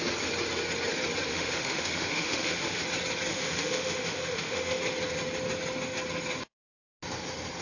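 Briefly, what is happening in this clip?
Kubota rice combine harvester running steadily while cutting rice.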